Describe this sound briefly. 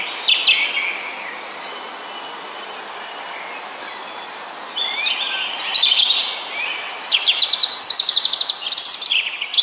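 Birds singing against a steady outdoor background hiss.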